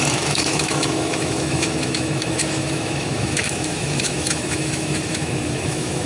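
Small metallic clicks and ticks, with the rustle of a cable coil, as threaded antenna cable connectors are screwed onto the back of a car stereo head unit, over a low steady hum.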